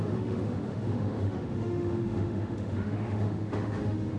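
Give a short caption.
Cabin noise of a JR West 221 series electric train's motor car running along the line: a steady rumble of wheels and running gear.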